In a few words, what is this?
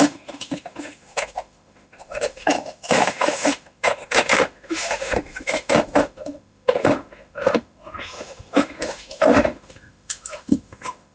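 object handling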